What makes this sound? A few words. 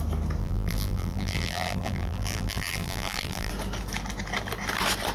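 plastic film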